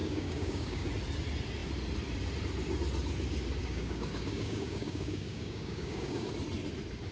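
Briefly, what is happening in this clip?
Freight train's hopper cars rolling past close by: a steady rumble of steel wheels on the rails, rising and falling a little in loudness.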